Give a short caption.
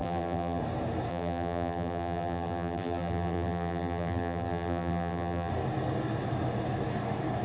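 Large hydraulic freight elevator travelling, heard from inside the car: a steady hum from its hydraulic power unit.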